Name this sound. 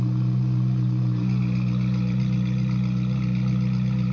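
car engine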